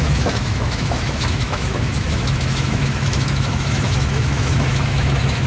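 Toyota Prado SUV heard from inside the cabin, driving on a rough gravel road: tyres crunching over loose stones with a constant patter of small clicks and rattles over the engine's low rumble. A steady engine hum comes in about halfway through.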